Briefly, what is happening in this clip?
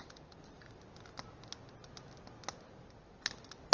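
Wood campfire crackling, with scattered sharp pops and snaps.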